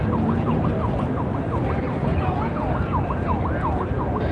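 A siren in fast yelp mode, its pitch sweeping up and down around five times a second over a steady low background noise.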